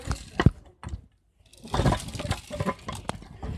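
Rustling and light clicking and knocking of a phone being handled and moved about, with a brief drop to near silence about a second in.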